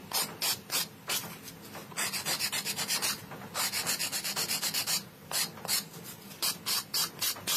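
Hand nail file rasping back and forth over a hardened acrylgel nail in a series of short strokes, with a quicker run of strokes in the middle: shaping and finishing the nail.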